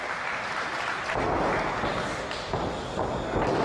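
Heavy thuds on a wrestling ring's canvas mat, three in the few seconds with the loudest near the end, over steady crowd noise in a hall.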